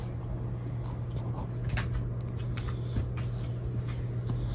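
Soft rustles and light taps of a kitten moving about on a plush blanket, over a steady low hum, with a short thump right at the start.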